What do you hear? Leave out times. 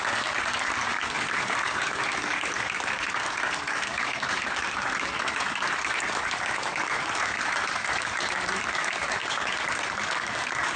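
Audience applauding: many hands clapping steadily, with some voices mixed in.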